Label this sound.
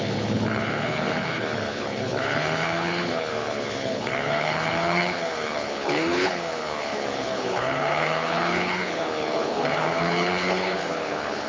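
scooter engine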